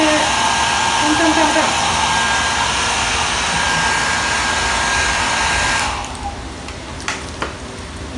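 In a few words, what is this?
hair dryer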